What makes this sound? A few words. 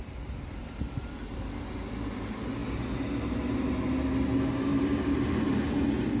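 truck engine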